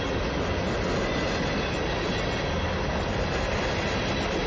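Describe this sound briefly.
A freight train's cars rolling past at close range: a loud, steady rolling rumble with wheel clatter on the rails.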